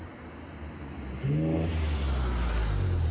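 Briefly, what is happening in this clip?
Tuned Infiniti Q50's twin-turbo V6 breathing through a Soho Motorsports catback exhaust with four resonators, accelerating past with a rising exhaust note.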